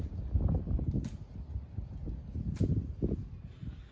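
Leaves and branches of a lime tree rustling as limes are picked by hand, with two sharp snaps, about a second in and near three seconds in. Irregular low rumbling noise sits on the microphone throughout.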